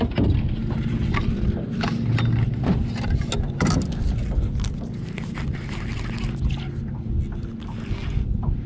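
Scattered knocks and clatter of handling on a bass boat's deck, with a sharp knock right at the start and a louder one about four seconds in, over a low steady drone.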